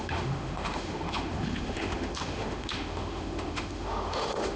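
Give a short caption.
Close-up eating sounds of a person chewing snakehead fish curry and rice: wet lip smacks and irregular mouth clicks.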